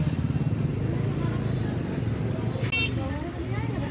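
Street traffic noise: a motor vehicle engine running close by starts suddenly just after the beginning, with a brief high-pitched horn toot just before three seconds in and people's voices underneath.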